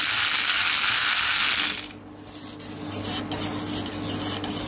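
Small hobby-grade electric motor of a toy car converted to radio control, run up from the transmitter and driving its 3D-printed plastic gearbox with the wheels spinning free. It makes a loud whirring rush for about two seconds and then stops suddenly. After that there are only a few faint clicks.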